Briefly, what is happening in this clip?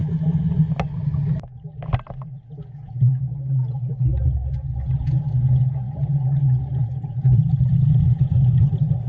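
A scuba diver's regulator breathing underwater, heard through the camera housing.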